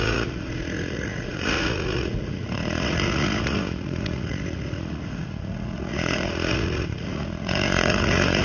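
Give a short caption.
Honda TRX450R sport quad's single-cylinder four-stroke engine revving up and down as it is ridden along a rough dirt trail, heard through a helmet-mounted microphone, with repeated bursts of rushing noise and rattling.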